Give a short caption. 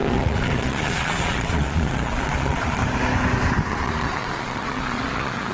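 Small Robinson helicopter flying past.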